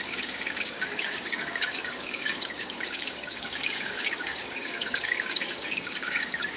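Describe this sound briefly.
Water lapping and dripping against a harbour pier.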